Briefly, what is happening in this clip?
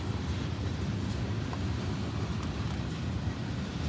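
Freight train of tank cars and covered hopper cars rolling past, a steady loud rumble of steel wheels on rail.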